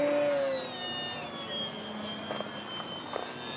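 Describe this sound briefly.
Electric motor and propeller of an XFly GlaStar RC plane in flight, a steady whine that changes pitch with the throttle.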